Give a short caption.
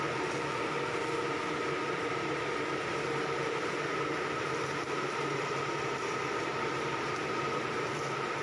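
Shipboard engine-room machinery running: a loud, unchanging drone with a constant high-pitched whine over a lower hum.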